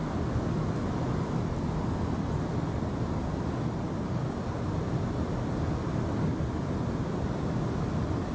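River water rushing steadily, a loud even noise with no break.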